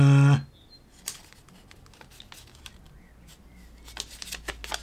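A man's drawn-out, steady-pitched "hmm" lasting under a second, then a quiet stretch of faint scattered clicks and crinkles as he handles a small clear plastic bag of bicycle parts.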